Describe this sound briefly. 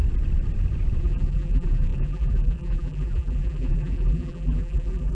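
Boat's outboard motor idling with a steady low rumble and a faint thin whine above it.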